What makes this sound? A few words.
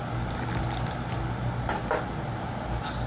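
knife handling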